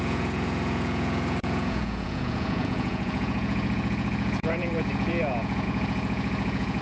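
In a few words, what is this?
lawn tractor engine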